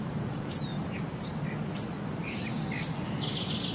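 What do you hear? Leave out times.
Birds chirping and whistling in short, sharp calls.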